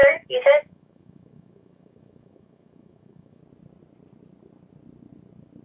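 A voice over a telephone line speaks for about a second, then only faint line hiss remains.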